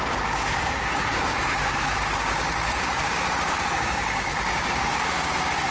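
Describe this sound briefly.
Hino Ranger truck's turbo-diesel engine idling steadily.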